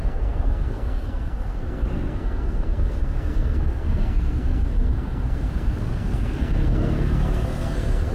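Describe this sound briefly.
Steady traffic on a busy city road: engines and tyres making a continuous low rumble.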